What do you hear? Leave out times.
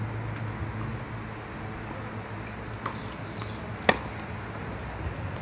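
Tennis ball struck by a racket.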